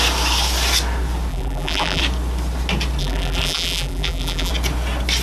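A charcoal stick scratching and rubbing on gesso-textured drawing paper, a longer rub at first, then short, uneven strokes with a few sharper ticks.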